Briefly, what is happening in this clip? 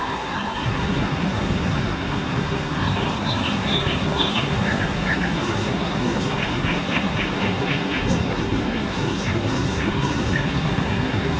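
Claas tractor's diesel engine running steadily as it pushes snow with a front plow blade.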